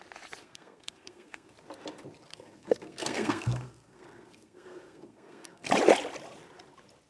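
A hooked butterfly peacock bass splashing at the water's surface beside the boat, with one longer splash about 2.5 seconds in and a sharper, shorter one about 5.5 seconds in.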